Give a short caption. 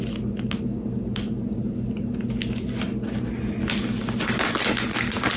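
Plastic snack wrappers crinkling and rustling as packets are handled.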